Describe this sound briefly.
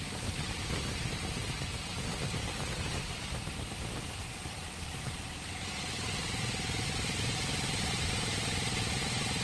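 Large vertical band saw running and ripping a squared timber beam as it is fed through.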